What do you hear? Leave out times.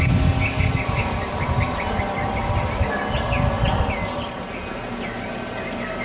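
Small birds chirping over and over in short high notes, over a steady buzzing hum that wavers slightly in pitch.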